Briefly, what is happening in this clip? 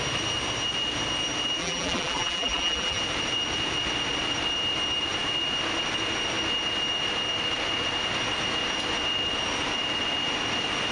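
Loud, steady din of a ship's engine room: the slow-speed main diesel engine of roughly 6,000 hp and its auxiliary machinery running, with a steady high whine over the noise.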